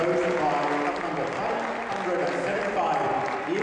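Audience applauding steadily, with a man's voice talking over it through the hall's loudspeakers.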